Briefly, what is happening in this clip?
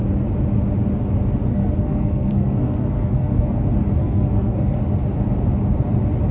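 Steady engine and road rumble of a moving car, heard from inside the cabin.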